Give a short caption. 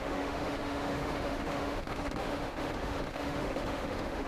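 Sky Shadow S800 foam flying wing's motor and propeller whining steadily in flight, heard through the onboard camera under heavy wind rush. The pitch sags slightly.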